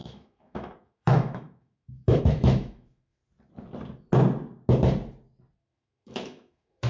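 Silicone pop-it fidget toys being set down and shuffled on a tabletop: a dozen or so dull thuds and knocks at uneven intervals.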